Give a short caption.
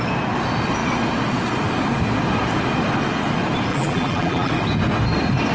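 General Electric Arrow III electric multiple-unit train rolling slowly in over switches. Its wheels knock now and then at the joints over a low rumble.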